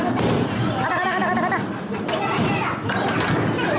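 Bowling alley chatter with a thump of a bowling ball landing on the lane as it is released. One voice calls out more clearly about a second in.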